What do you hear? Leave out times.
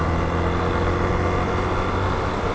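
Yamaha Fazer 250's single-cylinder four-stroke engine running steadily under way as the motorcycle is ridden along a road.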